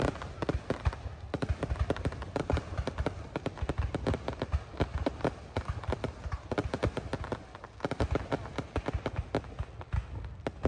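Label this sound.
fireworks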